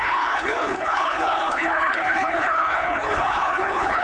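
A crowd of marching men shouting slogans together, many voices overlapping in a steady mass.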